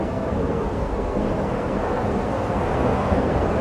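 Steady low rumbling noise without any pitch, swelling slightly near the end.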